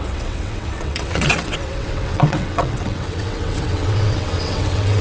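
Handling noise at a workbench as a laptop motherboard and multimeter probes are moved: a few light clicks and knocks about one and a half and two and a half seconds in, over a low steady hum.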